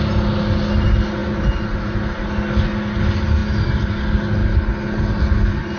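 John Deere 7820 tractor's six-cylinder diesel engine running steadily under load while pulling an air seeder through the field: a constant engine hum over an irregular low rumble.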